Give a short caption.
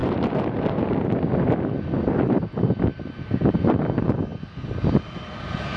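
Jet engines of a Boeing 757 airliner rolling along the runway, heard through heavy wind buffeting on the microphone.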